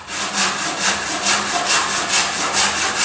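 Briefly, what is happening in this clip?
Hand wood saw cutting back and forth through the butted joint of a wooden handrail, run along the seam so the two pieces close up flush with no gap.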